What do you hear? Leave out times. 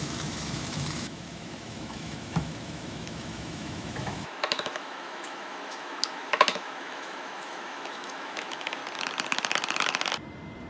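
Kimchi sizzling in a nonstick frying pan, with a few knocks of the spatula.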